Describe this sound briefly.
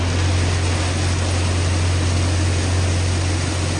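Concrete batching plant running while freshly mixed concrete discharges into a transit mixer truck's drum.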